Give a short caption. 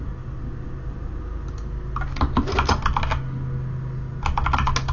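Typing on a computer keyboard in several short bursts of rapid keystrokes separated by pauses.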